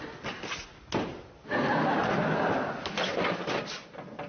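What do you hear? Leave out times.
Sitcom audience laughter.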